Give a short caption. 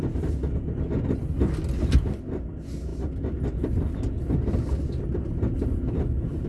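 Truck engine droning steadily inside the cab as it crawls along a rough dirt road, with frequent sharp rattles and knocks from the bouncing cab.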